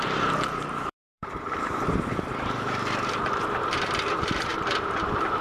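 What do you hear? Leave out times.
Wind and road noise picked up by a bicycle-mounted camera while riding on tarmac, with a steady high whine throughout.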